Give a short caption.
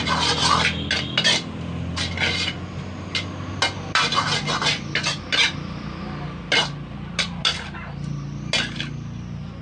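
Metal ladle knocking and scraping against a metal wok as noodles are stirred and tossed, in quick runs of sharp clanks.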